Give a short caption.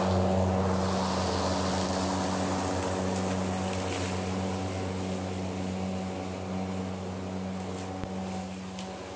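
ECHO 58-volt cordless lawn mower's brushless motor and spinning blade running at a steady speed as it cuts grass.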